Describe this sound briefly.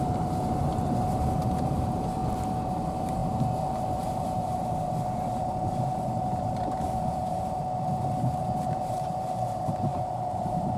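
Steady road noise from inside a moving car's cabin on a wet road: a low rumble with tyre hiss and a thin, steady high whine.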